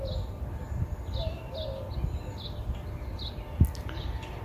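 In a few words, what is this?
dove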